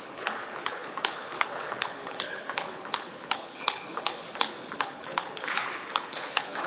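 Table tennis ball clicking back and forth in a long steady rally, alternately bouncing on the table and striking the players' bats about two and a half times a second.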